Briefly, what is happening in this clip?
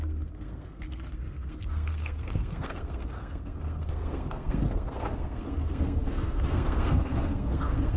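Wind rumbling on an action camera's microphone as a mountain bike rides over bumpy grass, with the bike rattling and knocking over the ground.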